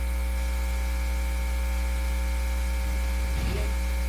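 Steady electrical mains hum: a low, unchanging buzz with a stack of fainter higher overtones.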